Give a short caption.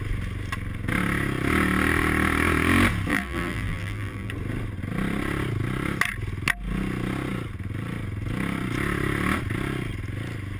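Honda sport quad's engine revving up and falling back as it is ridden hard over a rough trail.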